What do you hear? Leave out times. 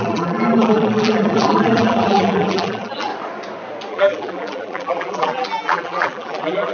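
Indistinct voices and chatter echoing in a stadium tunnel.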